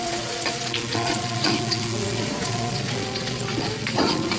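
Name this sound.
frying food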